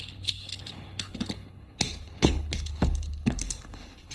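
Utility knife cutting packing tape on a cardboard box: irregular scraping and sharp clicks as the blade drags along and catches, with a louder knock about two seconds in and another near the end.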